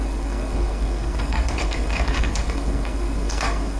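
Keystrokes on a computer keyboard typing a short command: a quick run of key clicks, then a single louder keystroke near the end as the command is entered.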